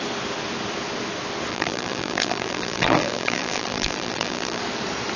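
A few faint clicks and one sharp knock about two and a half seconds in, then a lighter knock a second later, over quiet room tone: handling noise while the silicone is poured and the handheld camera is moved.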